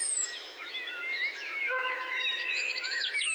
Route de la Tuilerie, Massignieu-de-Rives, France - chien en laisse au loin et oiseaux de printemps.
chien en laisse au loin et oiseaux de printemps.
Tascam DAP-1 Micro Télingua, Samplitude 5.1
21 April 1998, 10:00